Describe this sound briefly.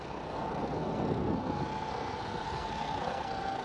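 Go-kart engine running flat out on track, its pitch climbing slowly along the straights, with surges of wind rush on the onboard microphone.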